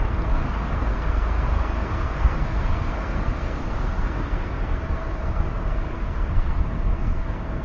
Rivierenbuurt-Zuid, The Hague, The Netherlands - trams
recording tram sounds